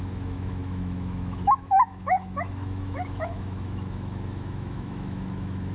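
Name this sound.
dog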